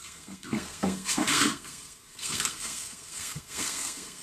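A heavy fabric curtain rustling in several bursts as it is handled and hooked onto a curtain rail, with a few light knocks.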